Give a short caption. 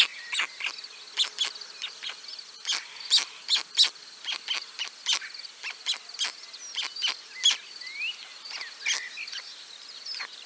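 Birds chirping and calling.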